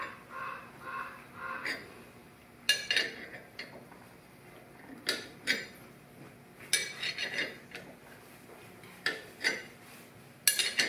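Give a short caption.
Gear puller and hand wrench on an NSG370 transmission mainshaft.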